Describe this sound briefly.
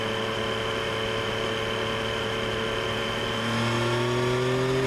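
Triumph Street Triple RS's 765 cc inline three-cylinder engine through its stock exhaust, heard onboard while riding: a steady cruise.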